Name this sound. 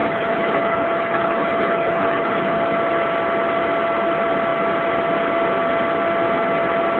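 electrical hum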